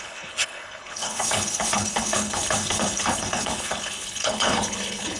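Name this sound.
frying pan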